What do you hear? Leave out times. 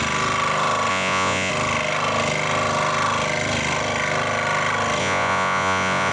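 Scroll saw running steadily, its blade stroking rapidly up and down as it cuts tight curves through a wooden board.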